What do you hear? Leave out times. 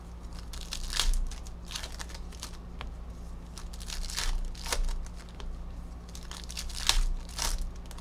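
Plastic shrink-wrap and foil trading-card packs being torn open and crinkled by hand, in short, irregular rustles.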